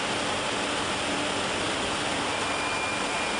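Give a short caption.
CNC router machining a solid timber blank, its spindle and cutter running steadily through the wood.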